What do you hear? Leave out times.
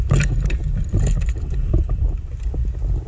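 Underwater camera audio from a scuba dive: a steady low rumble.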